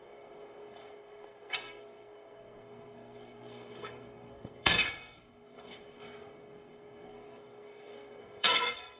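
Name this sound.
hammer on anvil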